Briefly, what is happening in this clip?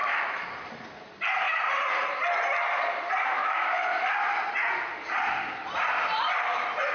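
A dog barking rapidly and repeatedly in quick strings of short barks.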